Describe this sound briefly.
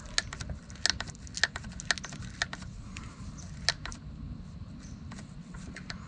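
Irregular sharp clicks, scrapes and rattles of tools and small metal parts being handled during repair work.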